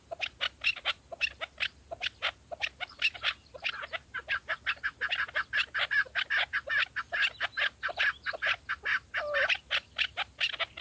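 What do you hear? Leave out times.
Chukar partridges calling.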